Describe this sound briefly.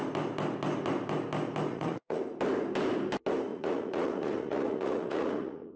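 Metal hammer tapping a wooden dowel into a drilled hole in a wooden board.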